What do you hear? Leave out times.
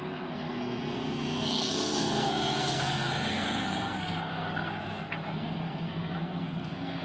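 A pack of stock cars and pickup trucks racing on a paved short-track oval, engines revving up and down as they pass, with tire squeal in the turns.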